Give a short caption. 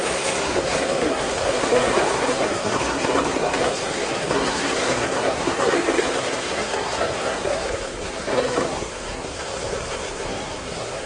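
Loaded coal hopper wagons of a long freight train rolling past at close range, their wheels clicking over the rail joints.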